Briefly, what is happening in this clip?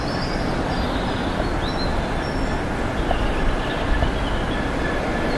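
Freight train behind a Class 66 diesel locomotive approaching: a steady rumble.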